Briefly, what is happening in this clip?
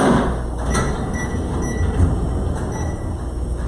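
A microwave oven door is shut with a thump.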